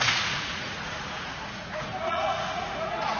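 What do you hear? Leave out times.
Ice hockey play in an echoing indoor rink: a few sharp cracks of hockey sticks and puck.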